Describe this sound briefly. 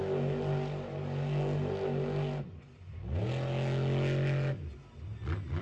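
Monster truck engine revving hard.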